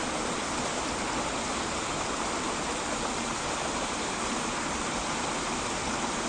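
Small waterfall pouring into a rocky plunge pool: a steady rush of falling water that fades out near the end.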